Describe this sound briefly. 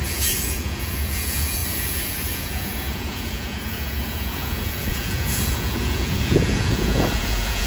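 Freight train passing close by: railcars rolling over the rails with a heavy rumble.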